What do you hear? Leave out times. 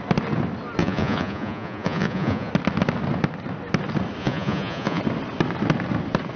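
Aerial firework shells bursting in quick, irregular succession.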